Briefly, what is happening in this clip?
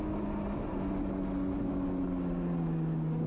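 Kawasaki jet ski's engine running steadily at cruising speed over a rushing noise.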